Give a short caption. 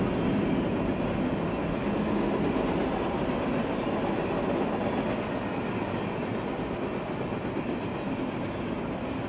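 Freight train cars (tank cars, covered hoppers and gondolas) rolling past at steady speed.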